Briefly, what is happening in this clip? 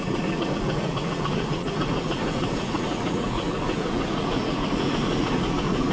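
Steam traction engine working past under load as it hauls a heavy timber wagon, its running a steady rhythmic noise.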